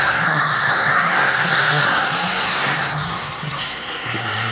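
Handheld gas torch burning with a steady hiss as its flame heats an aluminium scooter crankcase half. About three seconds in, the hiss drops and turns uneven as the torch is moved away.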